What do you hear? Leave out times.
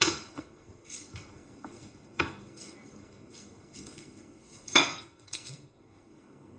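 Cutting utensils, a pizza cutter among them, knocking and clacking against a stone countertop while dough is cut: four sharp knocks.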